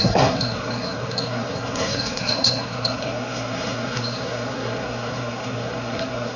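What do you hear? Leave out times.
A black cat moving about on a carpeted cat tree.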